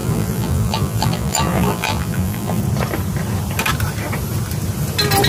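Metal ladle clinking against a metal soup pot while stirring: a few faint clicks spread out over several seconds, with a short warbling animal call near the end.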